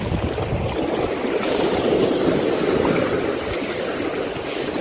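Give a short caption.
Lake water splashing and churning at the surface as a hooked striped bass thrashes close to the bank.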